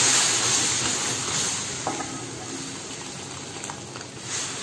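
Water from the pressure-cooked mutton pouring into a kadai of hot frying masala: a loud sizzle that gradually dies down, swelling briefly again near the end as more is poured.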